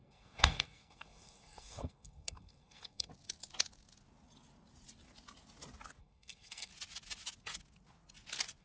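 Close-up cake-making handling sounds: a sharp thump about half a second in, then a run of crinkles, scrapes and soft crunches as cream is piped onto a sponge sheet and a rolled sponge cake is cut with a serrated knife, with a short cluster near the end.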